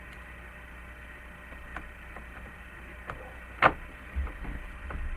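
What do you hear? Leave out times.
Scattered light clicks and knocks of plastic dashboard trim and a screwdriver as a CB radio and its bezel are dry-fitted and screwed back into a Jeep Cherokee XJ dash, over a steady background hum.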